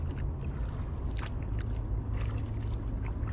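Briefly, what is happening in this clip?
A kayak being paddled along a calm river: short, irregular splashes and drips of water over a steady low rumble.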